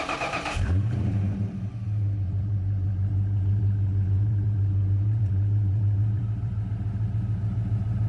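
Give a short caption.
1993 Ford Mustang Cobra's 5.0-litre V8 cold-started, heard at the exhaust tips.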